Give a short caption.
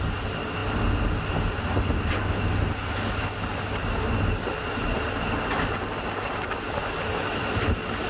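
Storm wind blowing hard across a boat's open deck, with seawater washing over the deck and a steady low rumble.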